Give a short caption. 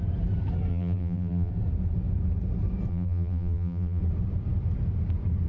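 Steady low rumble of a car driving slowly, heard from inside the cabin: engine and road noise.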